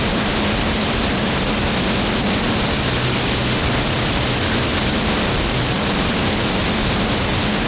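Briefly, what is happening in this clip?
Jet engine of the Flash Fire jet truck running, heard at close range as a loud, steady rushing noise with a low hum underneath that strengthens and fades.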